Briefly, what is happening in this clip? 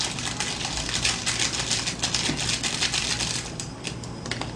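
A foil ramen seasoning packet being shaken and tapped over a dry block of instant noodles, the soup powder falling onto the noodles.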